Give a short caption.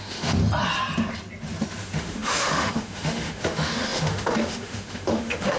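Indistinct voices talking throughout, with scattered sharp knocks and clatter as equipment cases are handled.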